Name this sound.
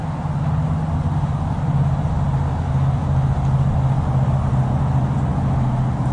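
engine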